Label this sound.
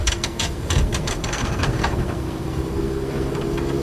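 van engine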